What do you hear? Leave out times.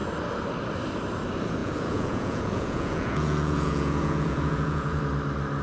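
A steady rushing noise.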